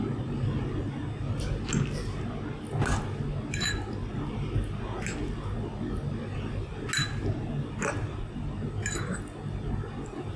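Metal fork clinking against a ceramic bowl while tossing instant noodles in soy sauce: about seven light, scattered clinks, the sharpest about two and a half seconds in, over faint room noise.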